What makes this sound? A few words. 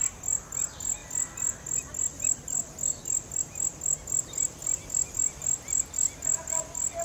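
insect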